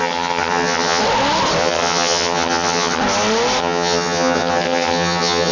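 Two drift cars sliding sideways in tandem, loud throughout. Their engines rev up and down in waves while the tyres skid and squeal on the asphalt.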